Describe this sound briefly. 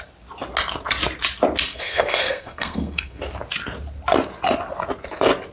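Two people chewing and biting food, picked up close by clip-on microphones: crunchy bites and wet mouth sounds come as short, irregular clicks, with fingers mixing kodo millet dhido and chicken curry on metal plates.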